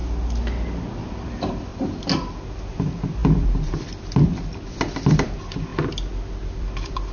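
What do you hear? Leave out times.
Irregular small clicks, taps and scrapes of tools and parts being handled inside the aluminium chassis of a Zetagi B300P CB amplifier, as its MRF455 output transistors are fitted.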